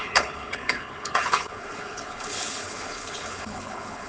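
Stainless-steel momo steamer pans clanking against each other several times with a ringing metallic knock, then a steady rushing hiss of dry cornflakes being poured from a steel tray into a steel bowl.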